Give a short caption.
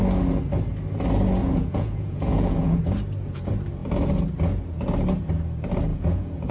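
The Detroit 14-litre inline-six diesel of a semi truck pulling hard, heard from inside the cab while the driver works the 18-speed gearbox. The engine note falls and rises again in repeated steps, with frequent short clicks and rattles over it.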